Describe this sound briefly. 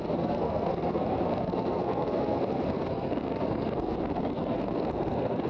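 Motorcycle ridden at road speed, with wind noise rushing over the microphone as the loudest sound.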